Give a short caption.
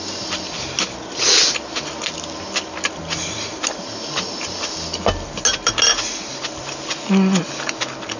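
Someone eating with chopsticks: chopsticks clicking against a rice bowl and dishes clinking, with chewing in between.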